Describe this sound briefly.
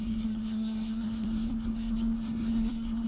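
Jet ski engine running at a steady speed, with a constant droning hum and no change in pitch.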